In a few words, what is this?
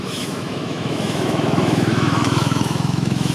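engine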